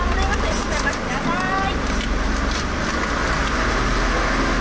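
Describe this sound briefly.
Car engine and tyre noise from inside the cabin as the car drives on a wet road.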